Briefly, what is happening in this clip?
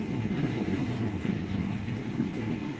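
12939 Pune–Jaipur Superfast Express running along the track.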